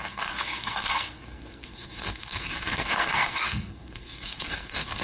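Chef's knife slicing down through the rough rind of a whole pineapple in a series of rasping strokes, with sharp clicks as the blade meets the wooden cutting board.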